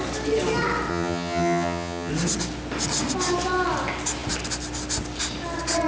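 Red felt-tip marker writing on a card, a string of short scratchy pen strokes starting about two seconds in. Voices talk in the background.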